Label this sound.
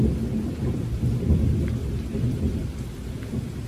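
thunder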